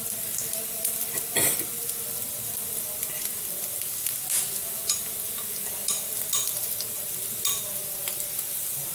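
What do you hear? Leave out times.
Onion, green chilli and scrambled egg frying in oil in a nonstick wok, a steady sizzle broken by many sharp crackles and taps as a wooden spatula stirs the mixture.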